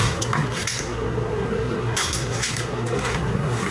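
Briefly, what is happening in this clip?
Spring-loaded desoldering pump being cocked and fired to suck solder off stepper motor pins on a circuit board.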